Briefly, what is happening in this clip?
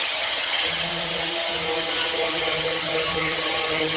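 A handheld electric disc sander starts up and runs steadily with a high whine, sanding the steel body panels of a 1974 Ford Cortina Mk3 shell.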